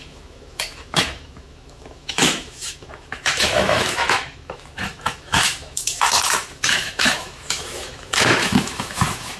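Cardboard shipping box being torn open by hand: packing tape ripping and cardboard flaps scraping and crinkling in a string of short, sharp rips with brief pauses between.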